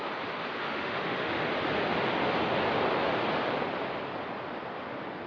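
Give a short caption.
Ocean waves breaking and washing up a rocky beach.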